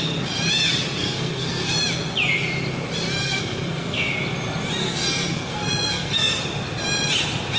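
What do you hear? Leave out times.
Birds calling repeatedly.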